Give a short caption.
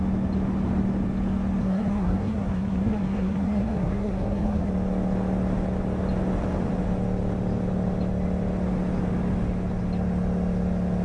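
Yamaha MT-07's parallel-twin engine running through an Akrapovic exhaust, the bike cruising at a steady speed with an even engine note that holds the same pitch throughout.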